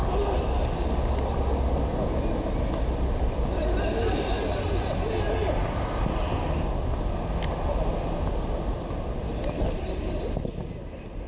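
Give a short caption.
Steady wind rumble on the microphone with faint, indistinct voices under it, and a few sharp knocks.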